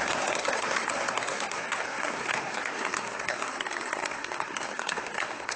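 Crowd applauding: dense, irregular hand clapping that thins out a little toward the end.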